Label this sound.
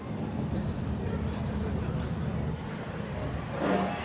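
motor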